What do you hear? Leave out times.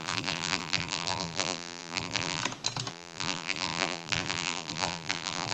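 Typing on a hand-wired 60% mechanical keyboard with clicky switches in a 3D-printed case.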